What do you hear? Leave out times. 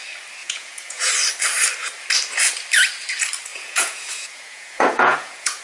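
Close-up eating sounds of a person sucking and chewing soy sauce-marinated raw stone crab from the shell: irregular short wet smacks and clicks.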